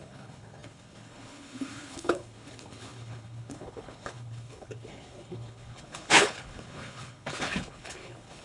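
Knocks and rustles of someone moving close to the camera, a few sharp ones standing out, the loudest about six and a half seconds in and another near the end, over a faint low hum.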